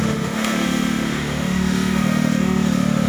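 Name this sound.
vehicle engine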